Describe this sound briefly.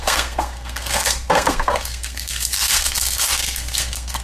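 Foil wrapper of a pack of football trading cards crinkling and tearing as it is ripped open and handled, in irregular bursts of crackle over a steady low hum.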